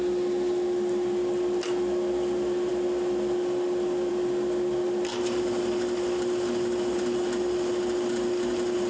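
Steady drone of workshop machines: the shop's dust-collection vacuum and a drill press running as its bit bores wheel holes into a wooden 2x4 toy-car body. A couple of short knocks come about two and five seconds in.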